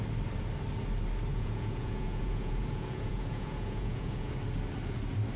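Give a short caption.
MRAP armored truck's diesel engine running under way, with tyre and road noise on a gravel road, heard from inside the cab as a steady drone.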